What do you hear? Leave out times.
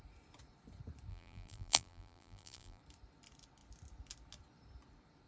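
Peanut shells being cracked and pulled apart by hand, close up.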